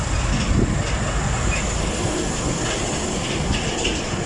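Loaded MAN truck moving off slowly, its diesel engine and tyres giving a steady low rumble.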